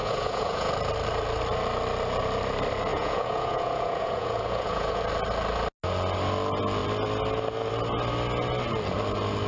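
Honda CRF450L's single-cylinder four-stroke engine running under way on a dirt road, its pitch rising and falling slightly with the throttle. The sound breaks off for an instant about five and a half seconds in.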